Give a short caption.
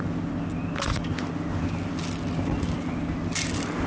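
Kittens scampering and playing with toys on a quilted bedspread.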